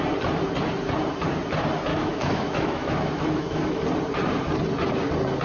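Running footsteps thudding on treadmill belts, about three to four steps a second, some from flip-flops, over the steady hum of the treadmill motors.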